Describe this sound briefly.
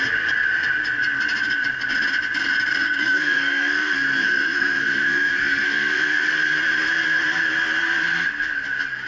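Yamaha DT 180 single-cylinder two-stroke trail bike engine running under way, its pitch rising and falling repeatedly as the throttle opens and closes, over a steady high-pitched tone.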